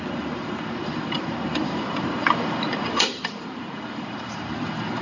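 A steady low hum, with a few light clicks and then one sharp knock a little over two and a half seconds in.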